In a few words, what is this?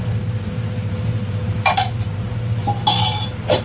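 ladle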